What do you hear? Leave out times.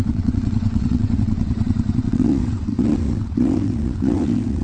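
Ducati Monster 796's L-twin engine running through an Arrow slip-on exhaust, just started and idling steadily.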